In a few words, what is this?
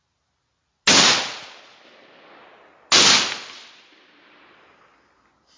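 rifle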